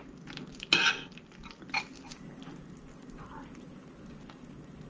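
Metal spoon scraping and clinking against a stoneware baking dish while scooping out baked pasta, with a few sharp knocks in the first couple of seconds, the loudest about a second in.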